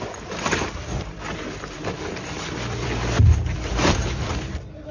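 Rustling and handling of a fabric bag as items are packed into it, with a dull thump about three and a half seconds in.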